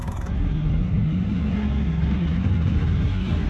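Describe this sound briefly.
Propeller fighter plane's piston engine running.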